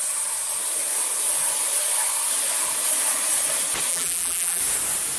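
A wooden toy-car blank held against an 80-grit sanding disc spinning on a lathe at about 600 rpm: the steady sound of abrasive sanding wood.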